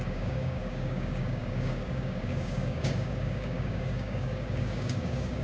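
Steady low mechanical hum with a faint steady tone riding on it, and two faint ticks about two and a half and four and a half seconds in.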